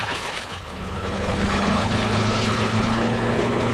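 A splash of water as a caught catfish is dropped back over the side, then from about a second in a boat's motor starts up and runs with a steady pitched hum that builds over the next second and holds.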